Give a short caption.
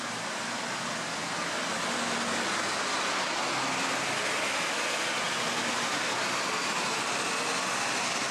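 Road traffic passing on a multi-lane street.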